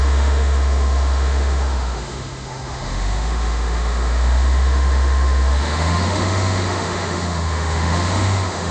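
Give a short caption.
Caterpillar 980H wheel loader's C15 six-cylinder diesel engine running as the machine drives and works its bucket, revving up and down in several surges.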